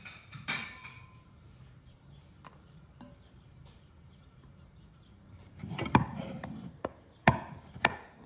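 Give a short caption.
Turned wooden bowls and wooden plates being handled and set against each other.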